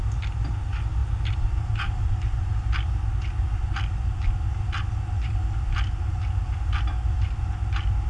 Bolton Hill, Baltimore, MD, USA - Clock in Carter